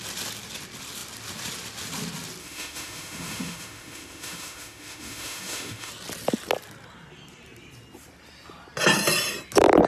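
Kitchen handling sounds as chunks of yellow squash and onion go into a cast iron skillet: a faint rustle, a couple of sharp clinks of dishes about six and a half seconds in, then loud knocks and rattles near the end.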